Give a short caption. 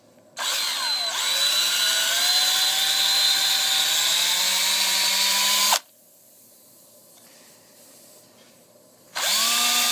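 Handheld power drill boring a hole into a PVC pipe.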